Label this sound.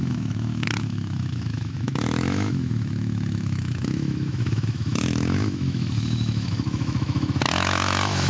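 ATV engine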